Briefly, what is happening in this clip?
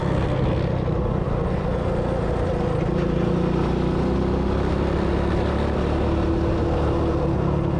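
Three-wheeler ATV engine running steadily under way, its note shifting a little with the throttle.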